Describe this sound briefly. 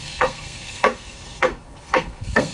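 Hammer blows driving nails, about a dozen sharp ringing strikes.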